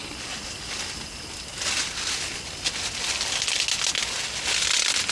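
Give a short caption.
A spoon ticks a couple of times against a plate.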